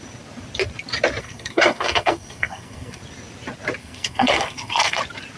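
A string of irregular sharp clicks and knocks, with a few longer splashy or rustling bursts among them, including one near the end.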